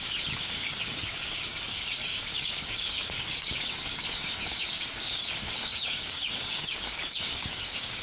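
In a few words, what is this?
chicks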